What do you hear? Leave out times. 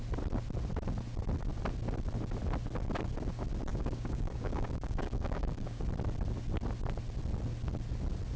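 Loud wind buffeting on the camera microphone over the steady drone of a 50 hp Mercury CommandThrust outboard pushing a small powerboat at speed across the water.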